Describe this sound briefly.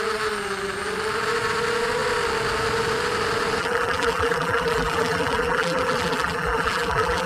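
ZMR250 quadcopter's four 2300 kV RCTimer brushless motors and propellers whining in flight, as picked up on the quad itself. Several close tones split apart and rejoin as the motors speed up and slow down.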